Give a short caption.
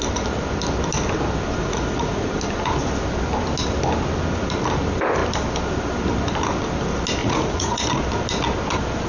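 A long metal spoon stirring in a tall drinking glass, making scattered light clinks and taps against the glass.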